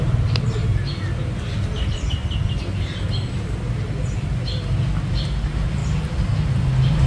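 Small birds chirping in the background, short high chirps with a quick run of several about two seconds in, over a steady low rumble.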